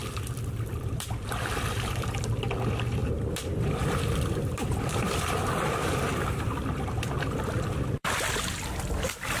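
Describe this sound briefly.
Water sloshing as someone wades in shallow river water.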